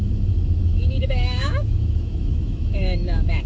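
Steady low road and engine rumble inside a moving vehicle's cab.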